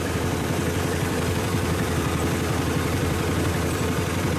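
A small fishing boat's engine running steadily at an even speed, with no change in pitch.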